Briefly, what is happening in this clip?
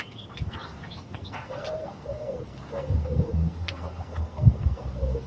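A pigeon cooing in a run of short, evenly repeated coos.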